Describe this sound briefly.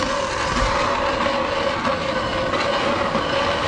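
Metal scoop shovel pushed along a cattle feed trough, scraping out leftover feed in one continuous scrape.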